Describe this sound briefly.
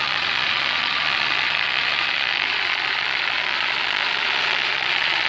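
Tractor-powered rice thresher running steadily: a New Holland 480S tractor's diesel engine drives the threshing drum through a PTO shaft while straw is fed in, making an even, unchanging mechanical noise.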